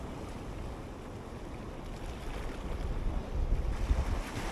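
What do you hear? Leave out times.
Sea surf breaking and washing over rocks, with gusts of wind buffeting the microphone; the noise swells in several surges.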